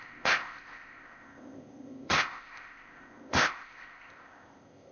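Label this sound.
pistol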